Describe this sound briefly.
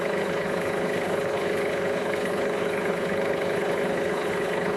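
A motor running steadily: a constant hum made of several steady tones.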